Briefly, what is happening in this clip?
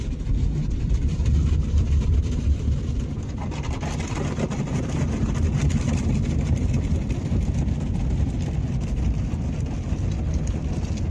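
Ryko SoftGloss XS 2 in-bay automatic car wash heard from inside the vehicle's cab: water spray and the wash machinery drumming on the body and windows as a steady rumbling hiss. The sound swells about half way through and grows into a louder, brighter hiss that stays up as the spray hits the glass.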